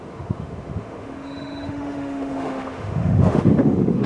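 Radio-controlled Icon A5 model airplane's motor and propeller droning at a steady pitch, growing louder as the model comes in. Near the end, loud rough wind noise buffets the microphone.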